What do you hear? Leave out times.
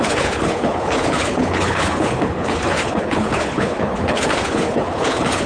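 Passenger train running at speed.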